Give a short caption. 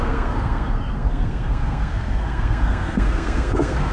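Road traffic.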